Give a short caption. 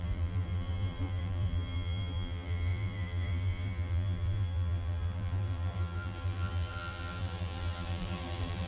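Diesel tractor-trailer reversing slowly into a loading dock.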